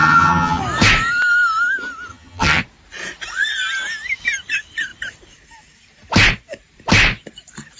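A cat yowling, a drawn-out call that falls in pitch and ends about half a second in. It is followed by three sharp, loud thumps, the last two less than a second apart.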